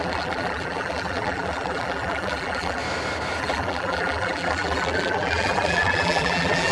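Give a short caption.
EMD SD45T-2 diesel-electric locomotive's 20-cylinder turbocharged engine running, with a steady high whine over the engine.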